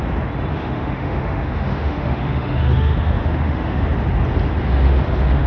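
Low, uneven rumbling background noise with no distinct events, swelling a little about halfway through.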